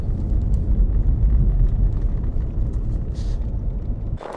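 Steady low engine and road rumble inside a truck's cab as it drives a snowy dirt road, cutting off near the end.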